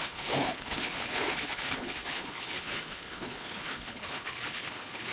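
Soft rustling and rubbing of a paper towel wiping spilled gear oil off an outboard motor's lower gearcase, with a few brief scratchy noises in the first couple of seconds.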